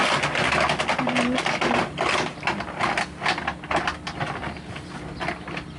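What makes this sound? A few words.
plastic bag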